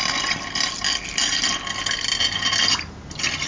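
Water poured from a glass onto a heap of small stones in a glass baking dish, splashing and trickling over the stones and the glass. The pour eases off about three seconds in, with a short dribble after.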